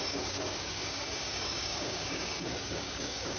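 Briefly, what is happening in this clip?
Steady hiss of compressed air from a body-shop air tool.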